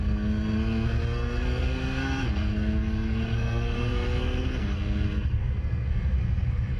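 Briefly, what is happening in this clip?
BMW M4's twin-turbo inline-six accelerating hard through the gears.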